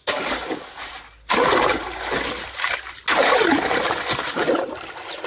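Water splashing and sloshing as a hoe digs mud and water in a shallow irrigation channel, in three spells of a second or two each, the last two louder.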